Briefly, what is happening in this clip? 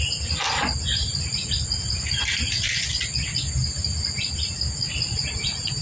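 A steady, high-pitched insect chorus with a pulsing trill, with small birds chirping now and then. A few short, sharp clicks stand out.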